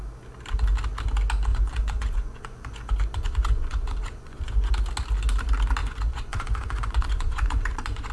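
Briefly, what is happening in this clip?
Typing on a computer keyboard: a fast, uneven run of key clicks with short pauses, and a low thud under the keystrokes.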